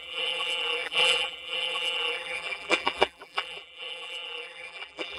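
A radio switched on with a sharp click and tuned between stations: hiss with several steady whistling tones, broken by crackles and clicks.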